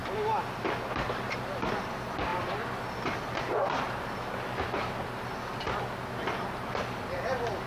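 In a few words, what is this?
roof chopping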